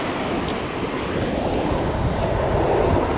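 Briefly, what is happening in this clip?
Shallow surf washing in over sand around the wader's feet, with wind buffeting the microphone.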